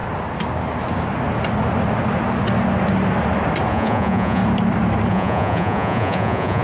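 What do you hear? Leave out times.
A hand trowel digging into dry, clumpy soil, with scattered sharp clicks and scrapes as the blade strikes dirt clods.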